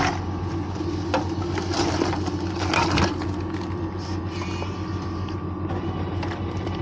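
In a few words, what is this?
vending machine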